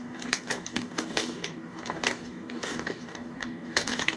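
Clear plastic popcorn pouch crinkling in the hands as it is turned and handled, in short irregular crackles.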